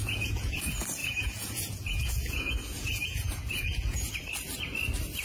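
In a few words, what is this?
bird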